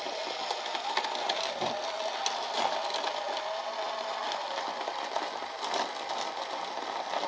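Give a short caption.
Small electric motor and gearbox of a 1/24-scale SCX24 mini rock crawler whining as it crawls over the course. The whine wavers in pitch as the load changes, with small scattered ticks.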